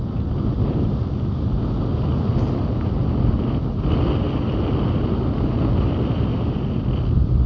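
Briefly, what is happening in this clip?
Wind buffeting the microphone on a ship's open upper bridge deck: a steady, gusting low rumble.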